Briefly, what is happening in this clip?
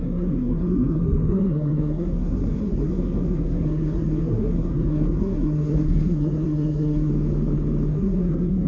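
Ford Mustang's engine heard from inside the cabin while driven on track, its pitch rising and falling as it accelerates and lifts.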